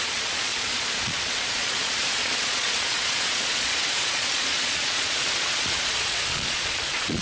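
A steady, even hiss. There is a soft low thump about a second in and two stronger thumps near the end.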